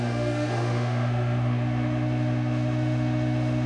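Boat's outboard motor running steadily at cruising speed, its engine note holding one even pitch.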